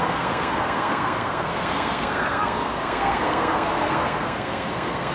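An Airbus A400M's four TP400 turboprop engines with eight-bladed propellers run as the aircraft rolls along the runway, heard as a steady, even rush of noise.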